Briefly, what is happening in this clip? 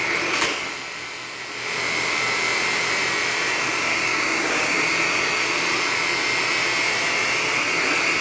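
Shark Apex Powered Lift-Away DuoClean Zero-M vacuum running with its power nozzle pushed over a low-pile rug.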